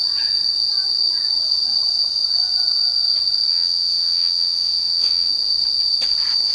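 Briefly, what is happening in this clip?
Steady, high-pitched drone of an insect chorus that holds without a break.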